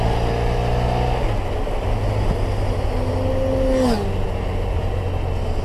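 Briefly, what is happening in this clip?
Motorcycle engine running at road speed under wind rush, its note rising a few times as the bike accelerates.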